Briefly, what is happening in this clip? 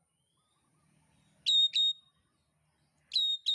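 Male oriental magpie-robin singing: sharp, loud whistled notes and phrases of rising and falling whistles.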